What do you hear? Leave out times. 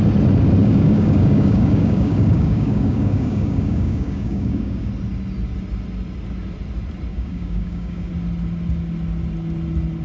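Boeing 737-800's CFM56-7B jet engines in reverse thrust on the landing rollout, heard inside the cabin.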